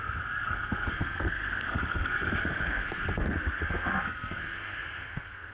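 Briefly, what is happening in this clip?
Honda Transalp 600V's V-twin engine running as the motorcycle rides over a rough gravel and mud track, with a wavering high whine and frequent knocks from the bumps over low wind rumble on the microphone.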